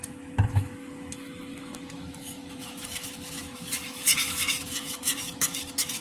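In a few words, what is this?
spoon stirring pot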